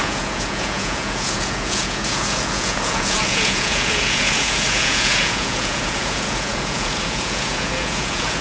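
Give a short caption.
Water jets from fire hoses hissing as they spray onto smouldering hay bales.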